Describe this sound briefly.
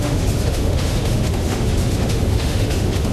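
Large building fire burning: a steady low roar with many sharp crackles and pops.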